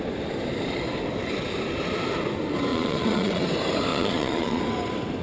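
Traxxas X-Maxx 8S electric RC monster truck, with its brushless motor, driving back across packed beach sand after a speed run, under a steady rush of wind noise. A faint whine falls in pitch near the middle as the truck slows.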